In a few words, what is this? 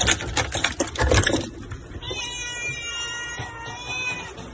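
cat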